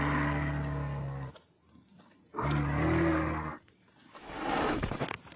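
Two long, low-pitched dinosaur roars from a walking triceratops costume, each about a second and a half, with a short gap between them. They are followed by a rougher, noisier growl with a few sharp clicks about four and a half seconds in.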